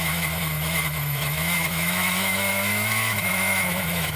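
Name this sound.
rally car engine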